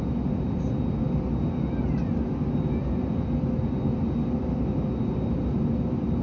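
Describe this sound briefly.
Steady cabin noise of an Airbus A321neo moving slowly on the ground: a loud, even rumble with a few steady hums.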